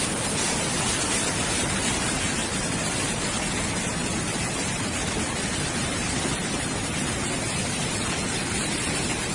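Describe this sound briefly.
Muddy floodwater rushing in a swollen river torrent.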